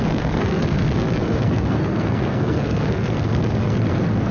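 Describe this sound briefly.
Motorcycle engine running at cruising speed.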